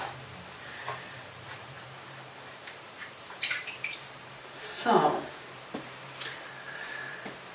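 Water wrung from a kitchen dish sponge dripping and trickling back into a plastic tub of paper-pulp water, faint, with a short splash about three seconds in.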